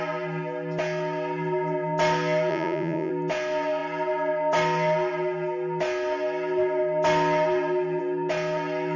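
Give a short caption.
Large church bell swung in full (a distesa) by a rope from the belfry.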